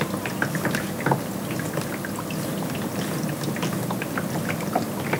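DIY industrial ultrasonic humidifier running: water in the 12-head ultrasonic atomizer's tank making many small irregular pops over a steady low hum.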